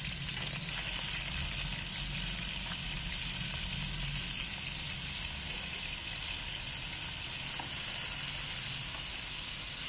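Raw minced meat sizzling in hot oil in a pan, just after being added, as a steady high hiss. A steady low hum runs underneath.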